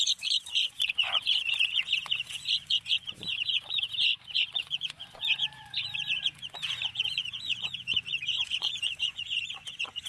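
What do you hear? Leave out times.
Native hen and her chicks feeding.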